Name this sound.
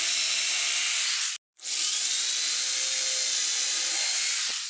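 drill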